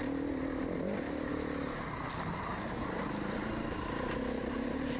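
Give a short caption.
KTM 350 XC-F's single-cylinder four-stroke engine being ridden on a dirt trail, its pitch rising and falling continually with the throttle and gear changes.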